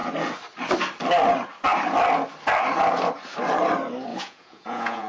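Great Pyrenees puppies barking and growling at each other in play, in a run of loud bursts about a second long, with a few sharp knocks among them.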